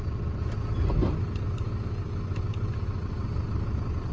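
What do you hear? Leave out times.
Unimog U20's diesel engine running steadily, heard from inside the cab, while it drives the hydraulic tipper body.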